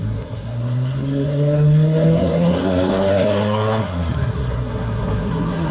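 Lifted off-road rig's engine revving up as it drives up the driveway, its pitch climbing steadily for about three seconds. About three and a half seconds in it drops back to a steady, lower running note.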